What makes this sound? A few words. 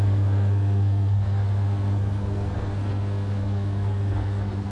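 aircraft engine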